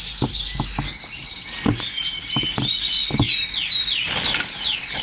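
Canaries chirping and trilling in the background, with a few light knocks and a short flurry of wingbeats about four and a half seconds in as a red canary is caught in the hand.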